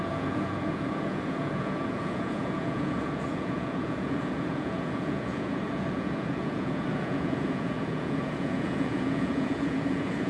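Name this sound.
train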